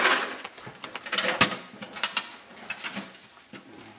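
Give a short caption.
Scattered knocks and scuffling.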